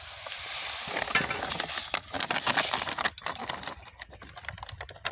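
A paper seed packet of onion seed being handled, with rustling and many small rattling clicks of seed; the rustle is most even in the first half and gives way to scattered clicks.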